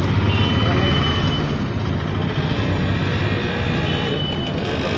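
A steady low mechanical drone, like an engine running, with a faint thin high whine twice.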